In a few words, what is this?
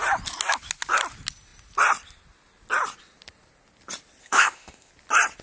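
dog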